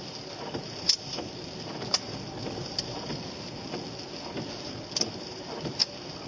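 Inside a car driving in the rain: steady road and engine noise, with scattered sharp ticks of rain striking the windscreen about once a second.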